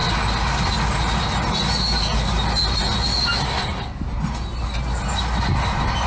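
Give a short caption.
Crawler bulldozer working, its diesel engine running under a steady squeal and clank of the steel tracks.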